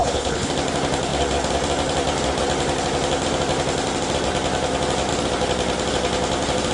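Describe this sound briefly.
Yamaha PW80's small single-cylinder two-stroke engine, freshly rebuilt after a locked-up motor, running steadily.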